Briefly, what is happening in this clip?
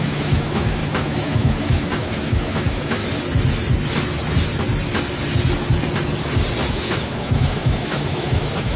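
Airbrush spraying paint onto a T-shirt: a steady hiss of air.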